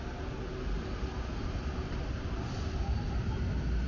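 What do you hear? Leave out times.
An LRT Line 1 light-rail train pulling out of an elevated station.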